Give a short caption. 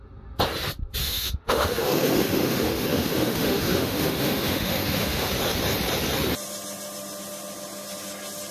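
Sandblasting in a blast cabinet: the steady hiss of air and abrasive from the blast gun, starting and stopping abruptly several times.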